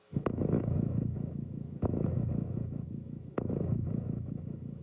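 Opening of a dark sound-design dance soundtrack over a venue sound system: a loud, dense low rumble with a sharp hit about every one and a half seconds, starting suddenly after a moment of silence.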